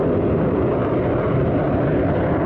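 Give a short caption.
Formation of KAI T-50B Golden Eagle jets, each with a single General Electric F404 turbofan, flying past. A loud, steady jet roar runs throughout.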